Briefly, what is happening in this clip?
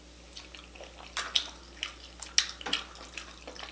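Close-miked eating sounds: scattered wet lip smacks and mouth clicks as food is chewed and fingers are licked, over a low steady hum.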